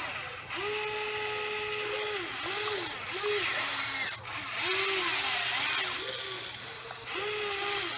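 Huina 580 radio-controlled model excavator's electric motors whining as the boom and bucket move, the pitch rising and falling with each movement over a high hiss. One long, steady whine comes about a second in, among several shorter ones.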